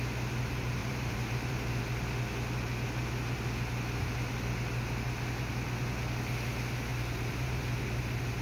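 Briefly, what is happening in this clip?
Sand dredger pump's engine running steadily with a deep hum, under a constant rush of water and sand slurry gushing from the pump hose.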